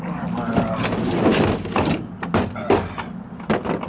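Tools and metal parts clattering in an aluminum diamond-plate storage compartment as they are shifted around by hand, with several sharp knocks in the second half.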